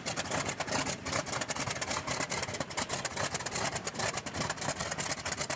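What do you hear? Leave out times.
Antonov An-2's Shvetsov ASh-62 nine-cylinder radial engine running steadily on a trailer-mounted test stand, with its propeller turning; a loud, even, rapid clatter of exhaust.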